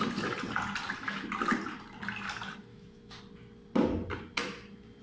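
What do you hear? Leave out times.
Whole milk pouring from a plastic jug into a pot already full of milk.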